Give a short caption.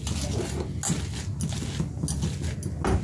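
Spatula scraping and knocking against a kadai as thick ground chana dal paste is stirred, in irregular scrapes with a few louder knocks. The paste is being stirred constantly so it dries out without sticking to the pan.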